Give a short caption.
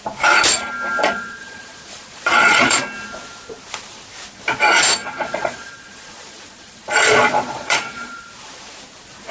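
Sharp steel-on-steel clanks at a heavy bench vise.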